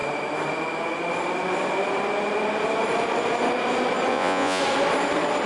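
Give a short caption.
Metro train pulling out of the station and accelerating along the platform.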